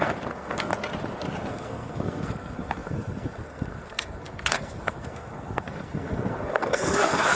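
Skateboard wheels rolling over smooth concrete: a steady low rumble broken by sharp clicks and clacks of the board. Near the end a loud rushing hiss comes in.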